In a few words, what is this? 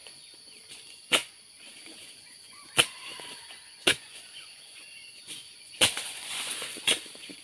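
harvesting chisel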